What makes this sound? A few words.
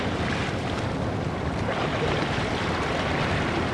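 ocean waves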